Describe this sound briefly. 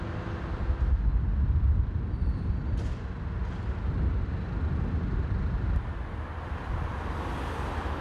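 Heavy diesel engine of a mobile crane running steadily as it hoists a stadium floodlight mast.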